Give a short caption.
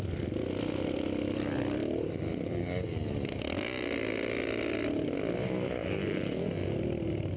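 Pit bike engine being ridden hard, revving up and dropping off again and again as the throttle is worked through corners and over jumps.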